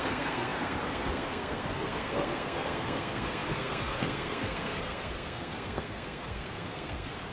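Steady rush of a stream cascading over small waterfalls, growing slightly quieter near the end.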